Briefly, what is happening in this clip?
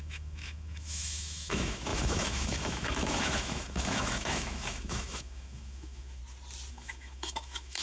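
Irregular thumps, knocks and rustling from things being handled and moved.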